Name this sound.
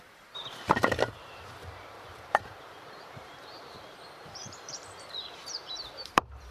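wood knocking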